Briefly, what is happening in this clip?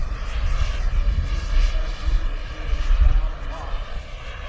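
Turbine engine of a radio-controlled scale Yak-130 jet flying past.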